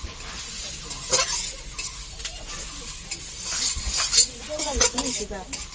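Metal spatula stirring and scraping grated coconut and semolina around a wok over a fire, with a steady sizzle. Scattered scrapes and clinks against the pan stand out from the hiss.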